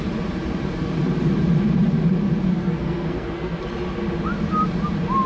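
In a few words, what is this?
whistling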